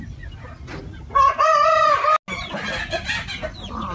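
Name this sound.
rooster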